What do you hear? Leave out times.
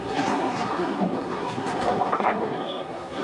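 Bowling alley din: balls rolling down the wooden lanes in a steady rumble, with scattered knocks and clatter of pins being struck.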